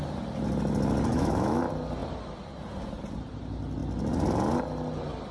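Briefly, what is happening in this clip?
Audi RS Q8's 4.0-litre twin-turbo V8 cold start, heard from behind at the exhaust tips.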